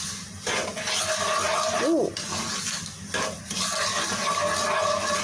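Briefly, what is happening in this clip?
Wooden spoon stirring semolina through hot ghee in a non-stick wok: a steady scraping and light sizzle, broken by short pauses between strokes.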